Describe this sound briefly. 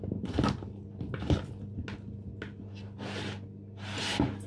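Hands mixing oil-coated, spiced food pieces in a plate.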